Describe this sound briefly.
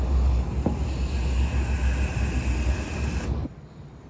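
Metal spoons and utensils clinking against a stainless steel mixing bowl and glass dishes.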